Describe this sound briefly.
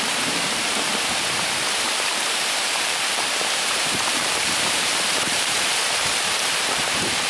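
Heavy downpour with a roll of thunder.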